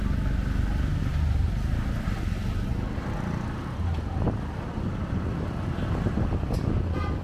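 Street traffic: cars and motorcycles running on a city street, a steady low rumble, with a brief high-pitched pulsing sound near the end.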